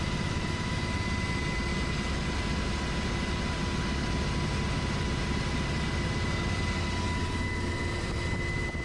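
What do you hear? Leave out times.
UH-60 Black Hawk helicopter heard from inside its cabin: loud, steady rotor and engine noise with a constant high whine.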